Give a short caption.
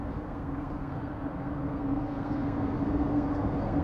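Steady road traffic noise that slowly grows louder.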